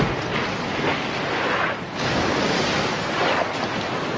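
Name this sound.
ocean waves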